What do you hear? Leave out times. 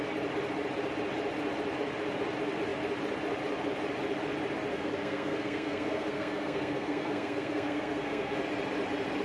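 Kyoto Tango Railway diesel railcars: engines idling at the platform as a steady drone with several held tones, while another diesel railcar rolls slowly in alongside.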